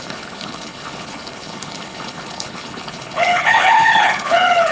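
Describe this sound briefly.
Thickened eggplant sauce simmering in a pan with a steady hiss, a metal ladle stirring it and knocking against the pan several times.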